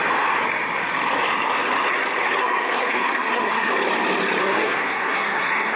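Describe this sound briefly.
Aerobatic display aircraft with supercharged nine-cylinder radial engines flying past, the engine and propeller noise running steadily loud with small swells.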